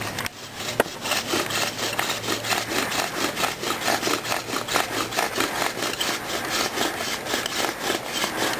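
Bow drill at work: a wooden spindle grinding back and forth in a binunga hearth board in a fast, even rhythm of rasping strokes. The board is already hot and smoking, but no ember has formed yet.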